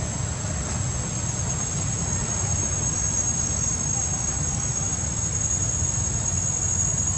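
Steady high-pitched drone of insects, with a low steady rumble underneath.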